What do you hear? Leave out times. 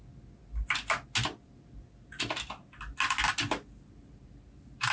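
Fast typing on a compact computer keyboard.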